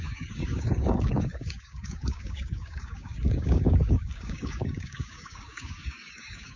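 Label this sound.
wind noise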